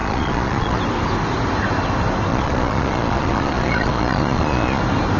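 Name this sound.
diesel locomotive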